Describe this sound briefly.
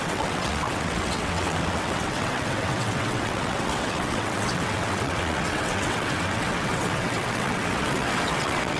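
Steady rain falling on a surface, with scattered sharp drop ticks.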